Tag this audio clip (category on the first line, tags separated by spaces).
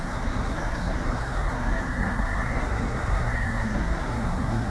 Soundscapes > Nature
raspberry-pi sound-installation data-to-sound phenological-recording natural-soundscape